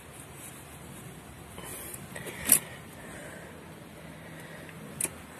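Mostly quiet, with two short sharp clicks: a louder one about halfway through and a softer one near the end.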